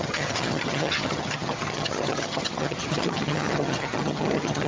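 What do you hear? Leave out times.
Footsteps of a group of people walking with bicycles over a wooden footbridge: a continuous, irregular clatter of steps.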